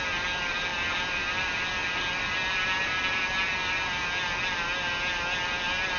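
Handheld rotary tool running at speed with a small wire brush spun inside the threaded nose cone of a tap wrench: a steady high motor whine whose pitch wavers slightly as the brush works. The brush is cleaning gritty, crudely cut internal threads.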